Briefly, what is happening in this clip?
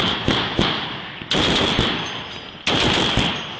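A shipboard gun firing single shots and short bursts, each shot with a long echoing tail.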